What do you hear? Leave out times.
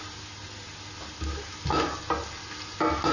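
Sliced onions and whole spices sizzling in hot oil in a stainless steel pan.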